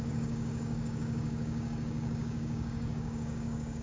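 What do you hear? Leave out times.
Semi truck engine running steadily under way, heard from inside the cab.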